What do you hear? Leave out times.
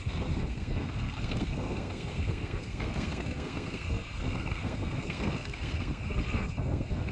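Wind rushing over the microphone during a mountain-bike run down a trail, mixed with the rumble of tyres on dirt and frequent small bumps and rattles.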